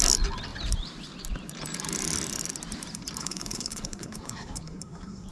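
Fishing reel clicking in a long, rapid ratchet run while a freshly hooked fish is being played, after a brief rustle of handling at the start.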